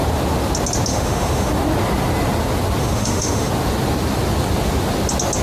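European robin giving sharp, high ticking calls in quick runs: about four ticks half a second in, two near the middle, and about five near the end. This is the nervous alarm 'tic' that the recordist heard from a robin he thought had grown fledglings nearby.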